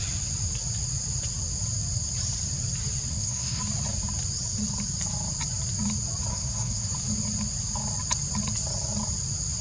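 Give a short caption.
A steady, high-pitched insect chorus droning at two pitches.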